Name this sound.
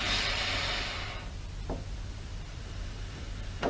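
breathing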